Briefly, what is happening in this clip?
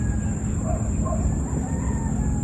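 Dusk ambience: scattered short bird calls and chirps over a steady high-pitched insect drone, with a faint low background rumble.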